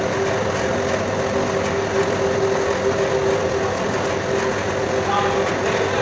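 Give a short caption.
Electric motor of a baati dough-ball-forming machine running steadily, a constant hum with mechanical whirring from its roller drive.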